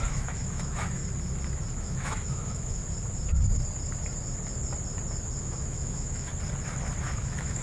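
Crickets calling in the dark: a steady high trill with a faster pulsing chirp just beneath it. A few faint rustles, and one dull low thump about three and a half seconds in.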